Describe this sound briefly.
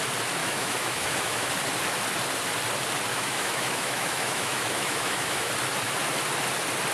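Steady rushing and splashing of a shallow rocky stream pouring over rock ledges in a small waterfall, an even, unbroken water noise at close range.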